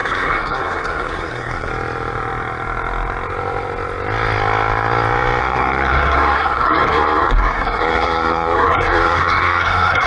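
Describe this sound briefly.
Motorized bicycle's small engine running while under way.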